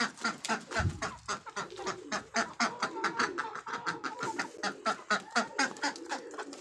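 Chickens clucking in a fast, even run of short calls, about six a second, fading out near the end.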